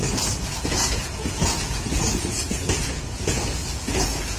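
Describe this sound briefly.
Twin WAG-7 electric locomotives running past.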